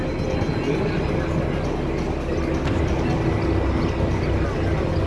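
Steady low rumble of outdoor street noise with faint, indistinct voices.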